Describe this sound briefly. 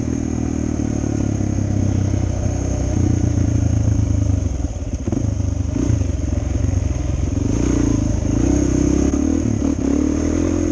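Suzuki DR 400 dual-sport motorcycle's single-cylinder four-stroke engine running under way, its pitch rising and falling again and again with the throttle.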